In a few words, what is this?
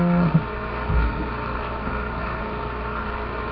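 hum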